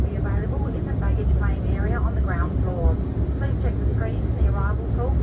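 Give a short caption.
Steady low drone of a Dash 8 Q300's turboprop engines and propellers heard inside the cabin while taxiing after landing, with a flight attendant's arrival announcement over the cabin PA running through it.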